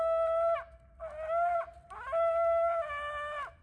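A boy blowing a shofar (ram's-horn trumpet), three loud blasts. The first is a long steady note that dips at its end, the second is shorter and wavers in pitch, and the third holds steady, then jumps up in pitch and cuts off near the end.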